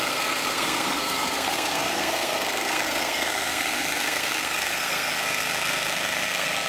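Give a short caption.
Kalis power weeder's 5 hp Greaves Cotton single-cylinder diesel engine running steadily and faintly while its front rotavator tills the soil.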